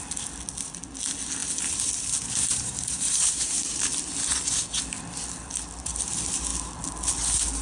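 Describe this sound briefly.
A metal crochet hook working single crochet stitches in stiff, flat tape yarn close to the microphone: a steady run of small irregular rustles and clicks as the yarn is hooked and pulled through.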